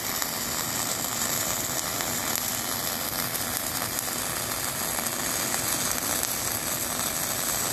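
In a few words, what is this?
welding arc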